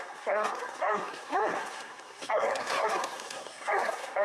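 A young hunting dog barking treed at the base of a tree, a steady run of short rising-and-falling barks about two a second, calling that game is up the tree.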